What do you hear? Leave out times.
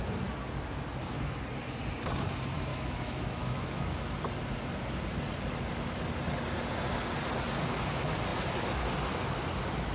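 A car's tyres rolling through shallow floodwater, a steady swish of water and road noise heard from inside the cabin over the low hum of the engine.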